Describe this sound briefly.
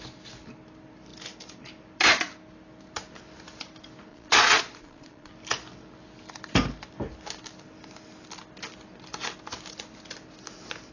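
Packing tape being pulled, torn and pressed down while a corrugated cardboard book wrap is handled: irregular sharp snaps and crackles, a handful of them loud, over quieter rustling of cardboard.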